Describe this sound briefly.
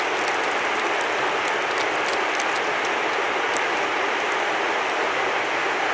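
Steady rush of a river.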